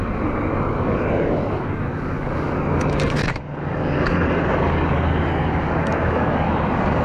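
Wind buffeting and road noise on the rider's microphone while riding a Zero DSR-X electric motorcycle at speed. A few sharp clicks and a brief drop in the noise come just before three and a half seconds in.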